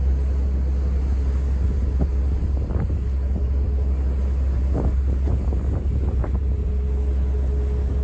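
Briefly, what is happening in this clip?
Staten Island Ferry running, its engines a steady low drone, with wind on the microphone and a few scattered knocks.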